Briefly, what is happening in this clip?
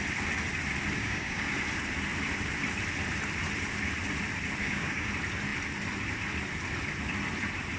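Heavy rain pouring steadily onto a street and paving, a constant hiss with a low rumble underneath.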